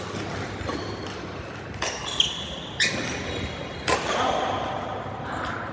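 Badminton players' shoes squeaking on the court floor and a few sharp knocks, echoing in a large indoor hall.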